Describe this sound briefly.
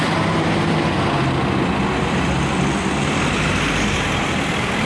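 Diesel fire-truck engines pulling away and driving past: first a Mercedes-Benz turntable ladder truck accelerating.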